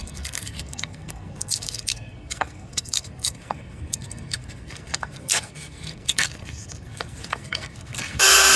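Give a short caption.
Scattered knocks and cracks of bark being split off a wooden stick.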